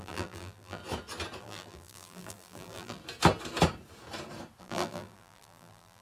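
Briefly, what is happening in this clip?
Cast-iron parts of a Singer sewing-machine treadle base being handled and set against each other on a wooden table: scattered sharp knocks and clanks, with stretches of scraping and rubbing of metal on wood in between.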